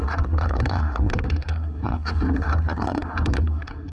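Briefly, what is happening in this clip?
Single racing scull being rowed hard: water rushing along the hull, with frequent sharp knocks and clicks from the oars and rigging, over a steady low rumble.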